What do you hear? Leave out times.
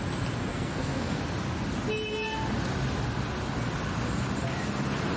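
Busy street traffic.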